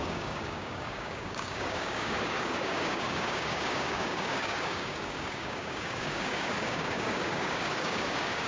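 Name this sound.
waves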